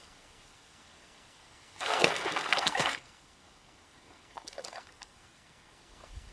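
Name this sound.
mud splashing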